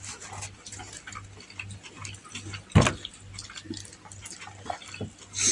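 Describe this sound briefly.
Close-up eating sounds of someone eating fried chicken with their fingers: chewing, lip smacks and small scattered clicks.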